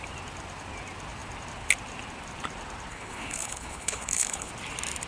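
Pflueger President spinning reel being cranked in short spells, its gears ticking faintly, with one sharp click about two seconds in.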